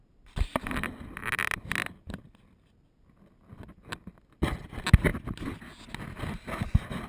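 Handling noise on an action camera being moved by hand: scraping, rubbing and knocks on its case. It comes in two spells, one about half a second in and a longer one from about four and a half seconds in.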